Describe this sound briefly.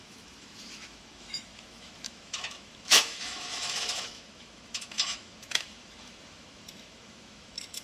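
Small metal parts clinking and tapping as a steel bracket and its bolt are handled and fitted by hand against an aluminium frame. Scattered sharp clicks.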